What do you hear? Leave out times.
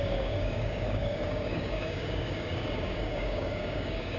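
Steady rushing airflow noise in the cockpit of an SZD-51-1 Junior glider in flight, with a continuous, slightly wavering tone over it.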